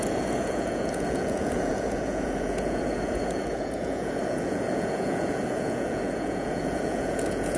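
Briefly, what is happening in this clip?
Iwatani portable gas burner running steadily under grilling beef, a constant low hissing rush of flame with a few faint crackles of cooking fat.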